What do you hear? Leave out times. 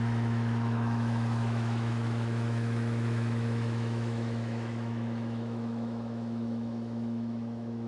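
Spear & Jackson 40V cordless rotary lawnmower running and cutting grass: a steady electric motor and blade hum over a rushing noise.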